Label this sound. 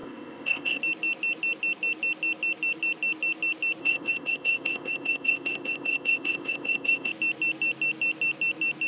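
CO meter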